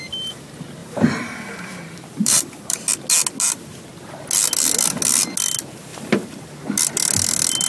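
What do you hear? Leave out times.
Fishing reel being cranked in uneven spells, its gears whirring and clicking as a fish on the line is wound up from deep water.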